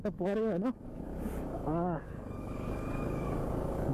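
Motorcycle running steadily under the rider, a low engine rumble mixed with road and wind noise from a bike-mounted camera.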